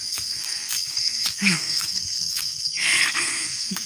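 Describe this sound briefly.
A steady high-pitched insect chorus, typical of crickets, pulsing fast. Over it come scattered footstep crunches and clicks from walking on the trail.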